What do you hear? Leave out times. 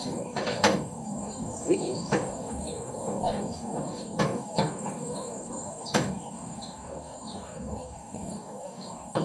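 Steady high-pitched insect chirring with short repeated chirps, broken by scattered sharp knocks and clicks.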